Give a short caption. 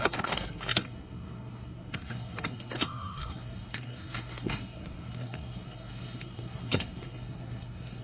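Metal parts and hand tools clicking and clinking in irregular bursts as a fryer's electrical contactor box is worked on, over a steady low hum.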